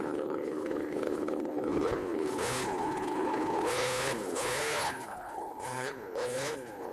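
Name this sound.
RC car engine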